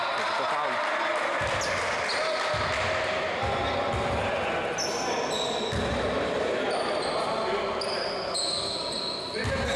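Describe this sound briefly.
Basketball game sounds in a large gym hall: the ball bouncing on the wooden court amid short knocks and players' voices calling out.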